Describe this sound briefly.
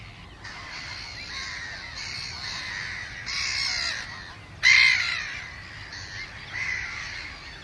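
Many wetland birds calling at once, a dawn chorus.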